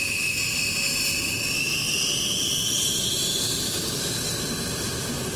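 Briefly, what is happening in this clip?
B-1B Lancer's four General Electric F101 afterburning turbofans running up for takeoff.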